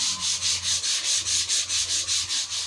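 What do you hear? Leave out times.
Hand sanding.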